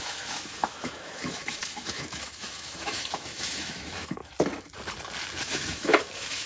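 Plastic bubble wrap crinkling and rustling as it is handled and pulled around a hard plastic case, with many small crackles throughout.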